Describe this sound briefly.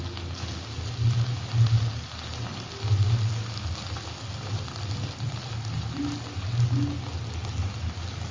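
Small shrimp sizzling steadily as they fry in a non-stick wok over a gas burner, stirred now and then with a spatula.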